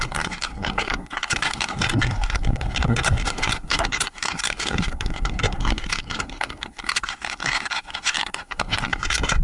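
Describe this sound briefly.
Wind rushing and buffeting over the microphone of a camera riding on a descending model rocket, with frequent clicks and rattles and constant rises and falls in loudness.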